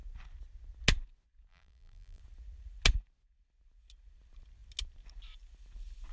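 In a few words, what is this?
shotgun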